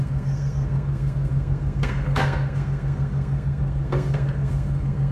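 Pot of chicken tinola broth simmering, with a steady low hum under a faint bubbling hiss. Two brief knocks come about two and four seconds in, the first the louder.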